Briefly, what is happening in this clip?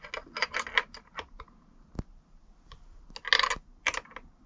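Metal hand tools and bicycle linkage parts clinking and rattling in short bursts of several light metallic taps, with a few single sharp clicks between them.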